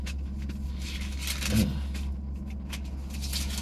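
Steady low hum inside a vehicle's cabin, with faint rustles and light clicks of Bible pages being turned.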